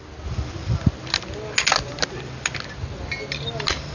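A handful of short, sharp clicks and taps over a faint background, a few close together in the middle and the sharpest one near the end.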